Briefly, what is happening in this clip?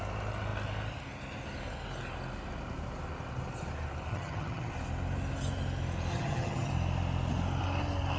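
Belarus diesel tractor engine running hard under load while pulling a heavily loaded sugarcane trolley up a ramp.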